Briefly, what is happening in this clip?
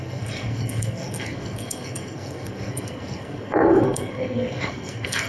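Kitchen utensils clinking and knocking: metal tongs against a flat griddle (tawa), and plates and bowls handled on the counter, in scattered short knocks.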